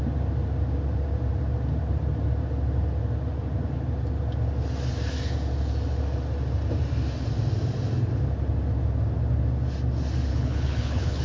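Steady low rumble of a car on the move, heard from inside the cabin. It comes up at the start and holds even.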